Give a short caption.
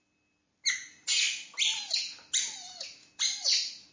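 Baby macaque crying: repeated shrill screeching calls in bursts, some sliding down in pitch, broken by a few short pauses.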